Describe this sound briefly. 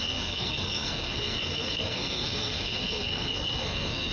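Steady chorus of insects trilling, with a pulsing trill and a continuous high-pitched buzz.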